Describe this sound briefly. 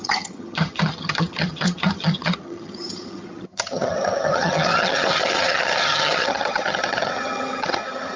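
Hand whisk beating a creamy mixture in a glass bowl, with quick, regular strokes clicking against the bowl, after scattered clicks and a louder stretch of mixing noise.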